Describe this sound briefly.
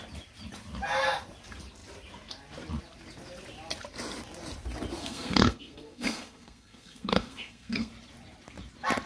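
Young pigs grunting and snuffling as they root and eat feed off the floor, in short irregular grunts.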